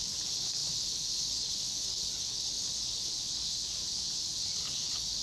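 Loud, steady chorus of insects, a continuous high-pitched shrill hum.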